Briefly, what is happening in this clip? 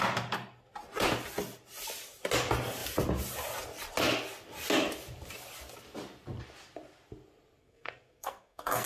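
Bottom cover of an Alienware 15 R3 laptop being handled and fitted back onto the chassis: scattered clicks, taps and short knocks of the panel against the case as it is pressed into place, in several quick clusters.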